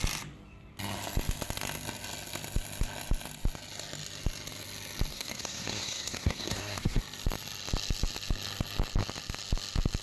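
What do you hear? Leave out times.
Stick (arc) welding on steel angle.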